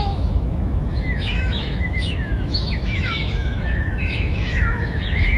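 Small birds chirping repeatedly in short calls over a steady low rumble of outdoor background noise.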